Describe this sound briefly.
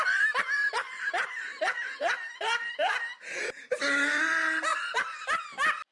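Loud, hearty laughter in a rapid run of short rising bursts.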